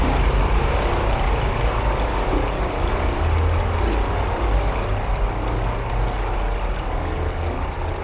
Utena, Lithuania. inside the railings
small microphones pkaced inside the railings pipe. strange warbled resonances
27 November 2020, ~18:00